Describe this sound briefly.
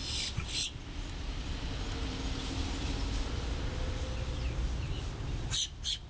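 Boat-tailed grackles calling.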